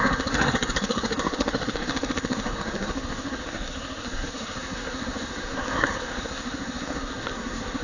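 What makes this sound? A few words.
ATV engine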